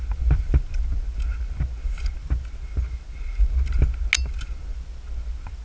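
Tree climber moving on a climbing rope, heard through a helmet camera: scattered small knocks and rubbing of gloves, rope and bark over a steady low rumble, with one sharp click a little over four seconds in.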